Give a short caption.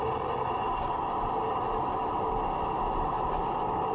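Heng Long 1/16-scale RC T-90 tank running, heard from on board: a loud, steady engine-like drone from the model's drive and sound unit, holding much the same pitch throughout.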